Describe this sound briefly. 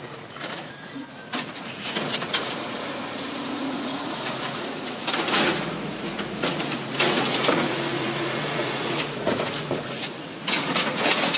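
Natural-gas-powered automated side-loader garbage truck at work: the engine runs steadily while the air brakes let out loud hisses.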